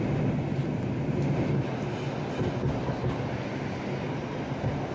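New York City subway 4 train running through a tunnel, heard from inside the car: a steady rumble of wheels and motors, with a few louder knocks about halfway through.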